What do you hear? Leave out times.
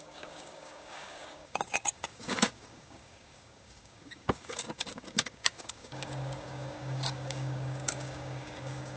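Scattered metallic clinks and clanks of tongs and the tabletop electric furnace's steel door being handled, coming in small clusters.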